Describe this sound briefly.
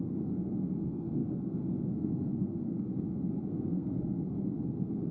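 Steady cabin noise inside a Garuda Indonesia Boeing 737-800 climbing after takeoff: an even, low rumble of the jet engines and airflow that does not change.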